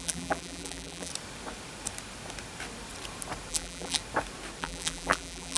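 Glossy pages of a thick comic-book omnibus being turned by hand one after another. Each page gives a faint, short paper flick or tap, coming irregularly a few times a second.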